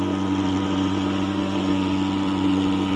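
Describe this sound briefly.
Portable thermal fogging machine's pulse-jet engine running with a steady, loud buzz while it spews insecticide fog.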